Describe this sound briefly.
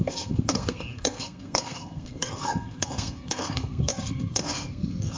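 A metal spatula scrapes and stirs dry, crumbly fried mung dal filling around a metal kadai.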